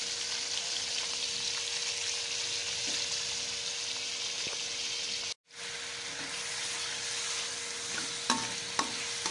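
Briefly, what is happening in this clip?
Sliced onions sizzling in hot oil in a metal pan.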